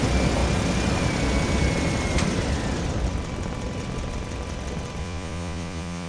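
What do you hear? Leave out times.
Truck engine running as it drives through a parking structure.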